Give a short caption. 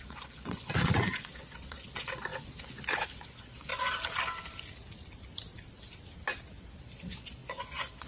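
Steady high insect drone with scattered clicks and clinks of cooking gear being handled.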